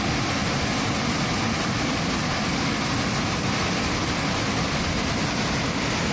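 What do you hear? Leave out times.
Steady rush of a waterfall pouring into a plunge pool.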